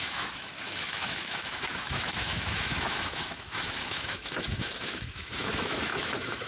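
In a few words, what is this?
plastic bag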